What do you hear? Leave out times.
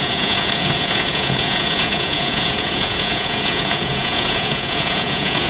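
Stick (arc) welding arc burning on steel plate, a steady dense crackle and sizzle from the electrode.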